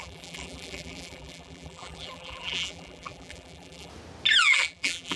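Newborn baby fussing with soft whimpers, then a short loud cry about four seconds in, followed by two brief sobs.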